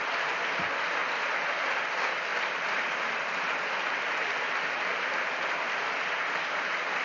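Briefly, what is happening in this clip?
Long, steady applause from many deputies clapping on the benches of a parliament chamber.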